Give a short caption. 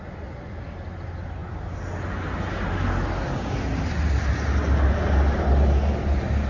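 Road traffic.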